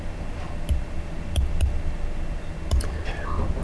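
Computer mouse clicking about six times, single sharp clicks at irregular intervals, as keys are pressed one by one on an on-screen calculator.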